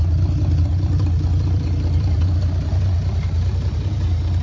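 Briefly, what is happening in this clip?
Hercules six-cylinder engine running at a steady idle.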